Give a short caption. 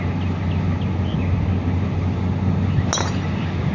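Golf driver striking the ball off the tee.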